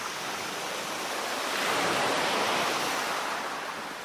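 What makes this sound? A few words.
ambient noise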